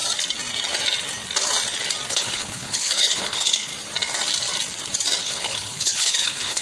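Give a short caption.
Green mussel shells clinking and rattling against a metal pan and a metal ladle as they are stirred, a steady irregular clatter of many small knocks.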